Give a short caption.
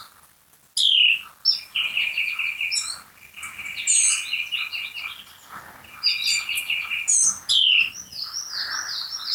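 Several songbirds singing.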